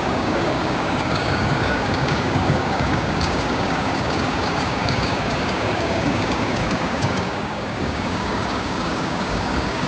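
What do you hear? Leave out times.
Ride-on model trains rolling over floor-level track.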